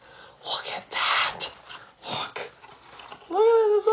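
A man muttering and whispering under his breath in a small room, then a loud, drawn-out voiced exclamation near the end.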